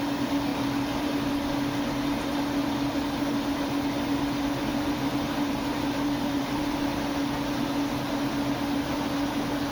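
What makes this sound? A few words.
computer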